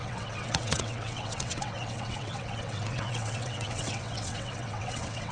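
Day-old quail chicks peeping in a brooder, with small taps and scratches and a couple of sharper taps about a second in, over a steady low hum.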